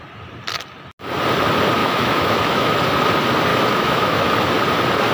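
Fast river water rushing over rocks at a small waterfall, a loud steady rush that starts abruptly about a second in after a quieter stretch of outdoor background.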